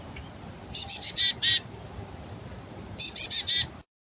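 Female black-capped chickadee giving the raspy, fledgling-like begging call: two quick bursts of four or five harsh notes, about two seconds apart. Females beg like this before nesting season, asking to be fed.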